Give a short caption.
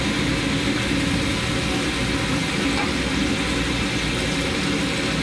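Chicken pieces deep-frying in a large karahi of bubbling oil, a steady dense sizzle over a low, even engine-like hum.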